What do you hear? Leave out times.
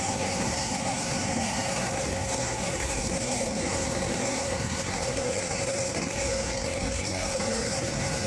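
Steady road and engine noise heard from inside a car moving at motorway speed, with a droning hum that wavers slightly in pitch.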